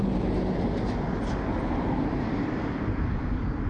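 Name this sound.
steam train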